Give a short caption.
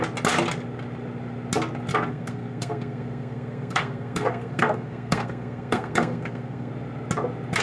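Jiffy Pop popcorn kernels popping in their aluminium pan inside a running microwave oven.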